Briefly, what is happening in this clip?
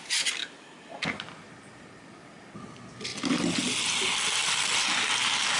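Kitchen scissors snipping green onions and vegetables, a quick run of sharp crisp cuts.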